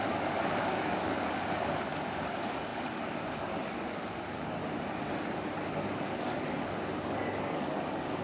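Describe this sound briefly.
Superyacht's propellers churning the water at its stern: a steady rushing of water over the low hum of its engines.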